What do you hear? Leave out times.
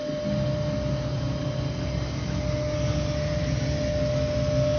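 Knife grinding machine sharpening a guillotine knife: a steady low motor hum with a constant whine and hiss as the grinding head travels along the clamped blade.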